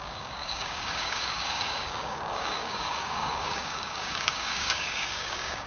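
Fixed-spool fishing reel ratcheting with a steady whirr while a hooked fish is played on a hard-bent rod. The whirr starts about half a second in and runs for around five seconds, with a couple of sharp clicks near its end.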